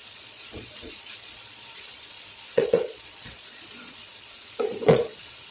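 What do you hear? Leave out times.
Thin chicken breasts sizzling faintly on an indoor countertop grill, with metal kitchen tongs clacking against the grill and counter several times.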